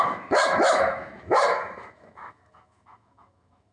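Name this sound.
dog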